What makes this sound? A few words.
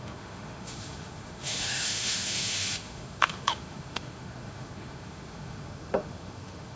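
spray can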